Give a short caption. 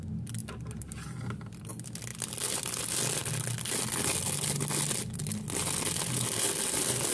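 Clear plastic doll packaging crinkling and rustling as hands handle it and unwrap it, with small sharp crackles.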